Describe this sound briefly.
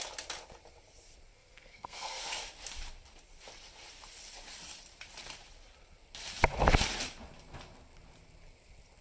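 Handling noise.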